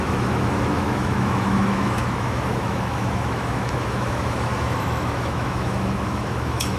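A steady low hum, like a vehicle's engine idling, with no clear events apart from one short click near the end.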